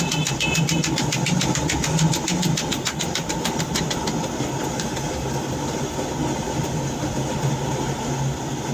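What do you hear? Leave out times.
Roti dough being patted flat between the palms.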